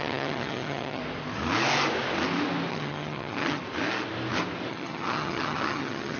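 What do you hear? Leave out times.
Monster truck engine revving hard, its pitch rising and falling, with several sharp bangs along the way.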